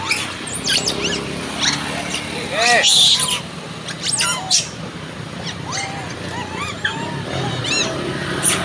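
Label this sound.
monkeys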